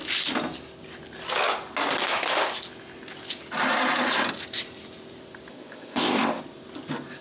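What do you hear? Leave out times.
Hard plastic clattering and knocking against concrete as a CRT monitor and computer keyboard are handled, in irregular bursts, with a person's voice calling out without clear words between them.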